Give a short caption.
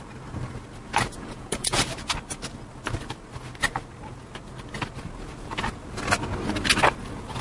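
Irregular small clicks, taps and rustles of metal hand tools and leather pieces being handled on a workbench during leathercraft, with a few sharper clinks standing out.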